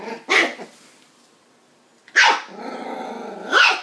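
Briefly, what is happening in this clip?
A nine-week-old West Highland White Terrier puppy barking in short, sharp yaps with low growls between them, at an empty plastic bottle.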